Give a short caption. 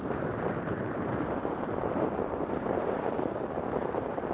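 Wind rushing over the microphone mixed with skis hissing over freshly groomed corduroy snow at speed, swelling and easing in a steady rush.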